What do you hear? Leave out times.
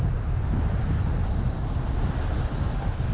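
Wind buffeting the microphone of a camera on a moving car, a steady low rumble over the car's road noise.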